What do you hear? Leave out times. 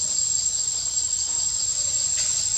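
Insects calling steadily: an unbroken high whine with a pulsing trill just below it, over a low rumble.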